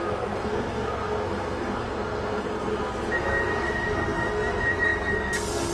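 Class 150 Sprinter diesel multiple unit's underfloor Cummins diesel engines idling steadily, heard from inside the carriage by an open doorway. About three and a half seconds in, a steady high warning beep sounds for about two seconds, and as it stops a sudden hiss starts.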